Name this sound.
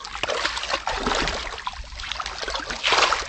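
water splashing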